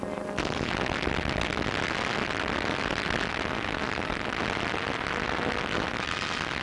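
Artillery bombardment: a dense, continuous din of gunfire and explosions that starts abruptly about half a second in and carries on without a break.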